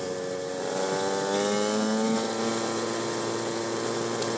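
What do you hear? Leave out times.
Motorcycle engine running while riding. Its pitch climbs, holds and drops several times as the throttle opens and closes.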